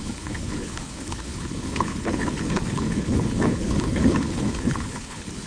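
Mountain bike rolling slowly over a rough, rocky trail, picked up by a bike-mounted action camera: a continuous low rumble from the ground and air on the mic, with scattered light clicks and rattles from the bike. The rumble grows louder about halfway through and eases near the end.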